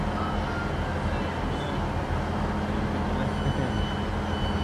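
Class 158 diesel multiple unit idling at the platform: a steady low hum from its underfloor diesel engines. A thin high tone joins about three and a half seconds in.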